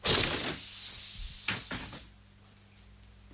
balloon noise deflated
ballon, clown, delated, funny, noise, party